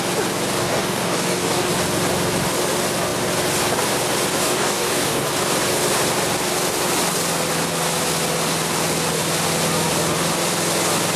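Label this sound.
boat engine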